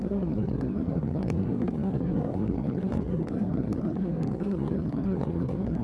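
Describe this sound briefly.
Boeing 737-800's CFM56 turbofan engines at takeoff power, heard from inside the cabin as a loud, steady roar while the airliner accelerates down the runway. Scattered faint clicks run through it.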